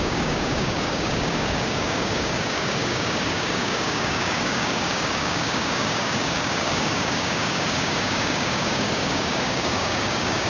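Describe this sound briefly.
Waterfall rushing.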